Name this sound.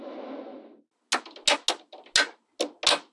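magnetic balls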